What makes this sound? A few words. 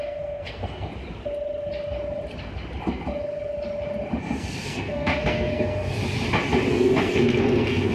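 train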